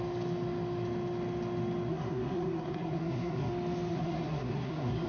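Bridgeport milling machine spindle and a shop vacuum hose running together while a plug cutter trims a cured urethane plug flush on a bowling ball: a steady, even machine hum with a constant pitch and a rushing noise, without breaks.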